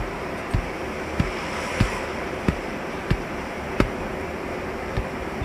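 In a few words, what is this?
footsteps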